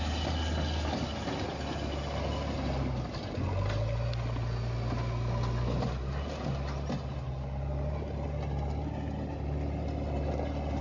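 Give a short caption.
Low engine rumble of heavy digging machinery, idling and shifting in pitch several times, with scattered clicks and scrapes as a toy excavator's bucket digs into sand.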